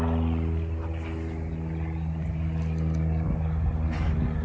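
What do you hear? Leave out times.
A motor running at constant speed gives a low, steady drone with a fixed pitch.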